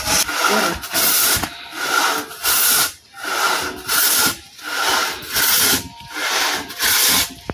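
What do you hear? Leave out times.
Two-man pit saw ripping a log lengthwise on a raised trestle.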